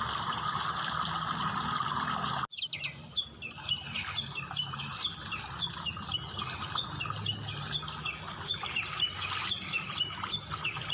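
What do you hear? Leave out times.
Many small birds chirping over a steady rush of running water.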